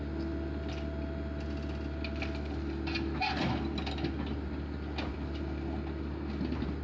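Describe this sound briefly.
Komatsu hydraulic excavator's diesel engine running steadily while its bucket digs and scrapes through soil and roots, with frequent sharp knocks and clatters.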